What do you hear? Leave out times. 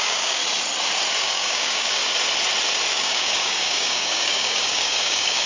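Electric drill boring into a broken, stuck bolt in a motorcycle frame, in three runs.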